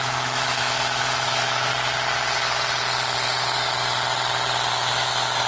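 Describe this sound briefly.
SAME Titan 145 tractor's diesel engine running hard and steadily under full load while it drags a tractor-pulling weight sled. The pitch holds almost constant.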